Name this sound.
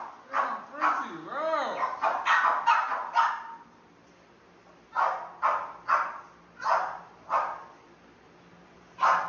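dog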